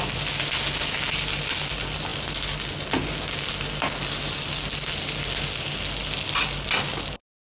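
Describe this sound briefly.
Aloo tikki potato patties sizzling as they shallow-fry in oil on a tawa, with scattered clicks and scrapes of a steel spoon turning them over.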